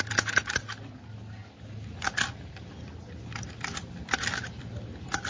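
Tolsen hand pop-rivet gun being squeezed, giving several bursts of rapid metallic clicking as its jaws grip and pull a rivet's mandrel.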